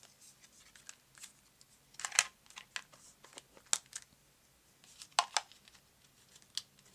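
Small clicks, taps and paper rustles of rubber-stamping supplies being handled: a clear acrylic stamp inked on a black ink pad in its plastic case and pressed onto paper. Two sharper clacks come about two and a half and five and a half seconds in.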